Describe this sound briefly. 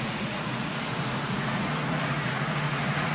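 Steady low mechanical hum under an even rushing noise, with a faint thin high whine coming and going.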